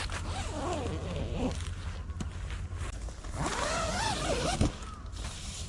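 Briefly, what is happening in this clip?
Crows cawing several times, each call a drawn-out rise-and-fall, over a steady low rumble.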